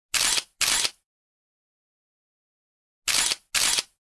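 Camera shutter clicks: two quick shutter sounds about a third of a second in, then two more near the end, with dead silence between them.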